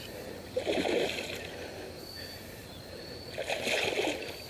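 A big hooked bass thrashing and splashing at the water's surface while being played to the boat, in two short bursts, about a second in and again near four seconds.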